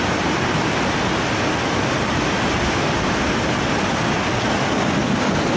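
Muddy floodwater rushing in a torrent down a steep street, a steady, unbroken rushing of water.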